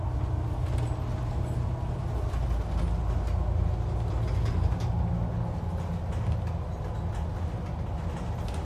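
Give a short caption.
Cabin noise inside a moving bus: a steady low rumble of engine and road, with a few light clicks and rattles.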